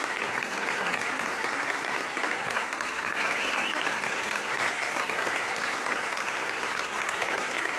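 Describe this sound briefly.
Concert audience applauding, dense clapping with a few voices calling out.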